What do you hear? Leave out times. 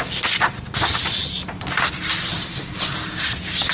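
A sheet of white paper being folded and creased by hand on a table. Irregular rustling and scraping as it slides and flexes, with sharp crinkles when folds are pressed flat and fingers run along the creases.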